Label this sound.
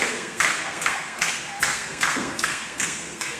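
thuds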